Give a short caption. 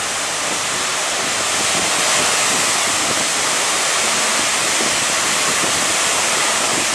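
Ocean surf breaking and washing up a dark pebble shore: a steady rush that swells and eases, with wind buffeting the microphone.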